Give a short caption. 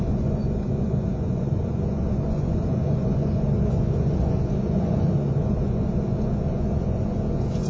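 Engine and road noise heard from inside a moving double-decker bus.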